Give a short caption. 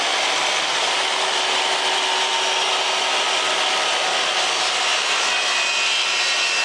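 Triton TA235CSL circular saw with a 40-tooth TCT blade running through wood in a fence-guided rip cut.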